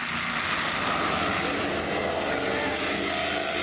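Offshore racing powerboat engines running hard as several boats accelerate past, their engine notes sliding up and down in pitch.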